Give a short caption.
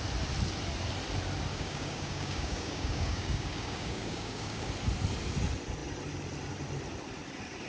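Steady rush and splash of water jets spraying into a hydrotherapy pool, over an uneven low rumble.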